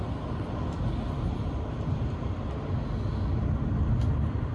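Distant thunder rumbling low and deep, swelling to its loudest about three and a half seconds in, then easing off.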